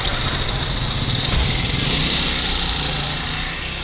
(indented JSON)
{
  "title": "Yongle Rd., Tongluo Township - Small town market",
  "date": "2017-02-16 10:04:00",
  "description": "Market selling sound, Small town market, Traffic sound",
  "latitude": "24.49",
  "longitude": "120.79",
  "altitude": "154",
  "timezone": "Asia/Taipei"
}